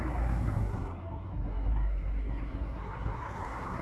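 Street traffic noise: vehicle engines running close by, heard as a steady low rumble.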